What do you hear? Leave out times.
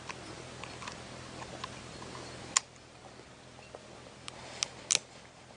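Cracked walnut shell being picked and snapped apart by hand around the kernel: about a dozen irregular sharp cracks and clicks.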